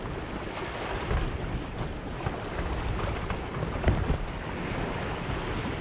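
Strong wind gusting against a tent, with wind rumbling on the microphone and a few sharp cracks, the loudest about three and a half seconds in.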